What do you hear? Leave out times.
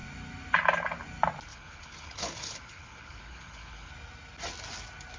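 Scattered knocks and clatters of plant pots and planters being picked up and set down on pavement.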